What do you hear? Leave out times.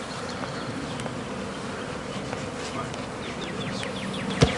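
Honey bees buzzing steadily in a dense swarm as a nuc box of bees is shaken out into a hive, the bees stirred up and agitated.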